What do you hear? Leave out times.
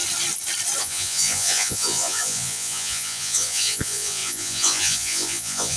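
Potato cubes sizzling in hot oil in a steel kadhai, a steady high hiss, while a slotted metal spatula stirs them with scattered clicks and scrapes against the pan.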